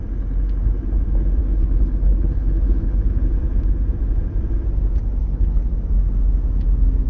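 Car being driven, heard from inside the cabin: a steady low rumble of engine and road noise.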